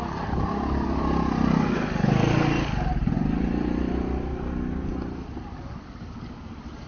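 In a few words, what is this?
engine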